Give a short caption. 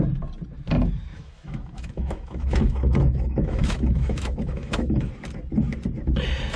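Knocks and thumps on a canoe hull close by, with clicks and rustling, as the boat and its wooden carrying yoke are handled.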